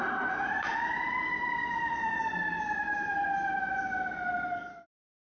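Emergency-vehicle siren wailing, its pitch rising briefly about half a second in and then falling slowly. It cuts out for about half a second near the end and returns fainter.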